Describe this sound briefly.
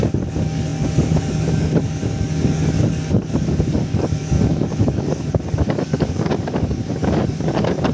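Small fishing boat's engine running steadily at speed, with wind buffeting the microphone.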